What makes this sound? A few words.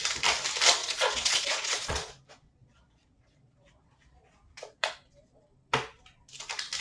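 card pack wrapper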